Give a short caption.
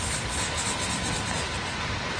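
Felt-tip marker colouring in a small circle on paper.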